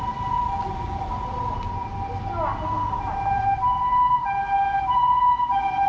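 Japanese ambulance's two-tone siren, alternating high and low notes at a steady pace of about one high-low cycle every second and a quarter. It grows louder in the second half as it approaches.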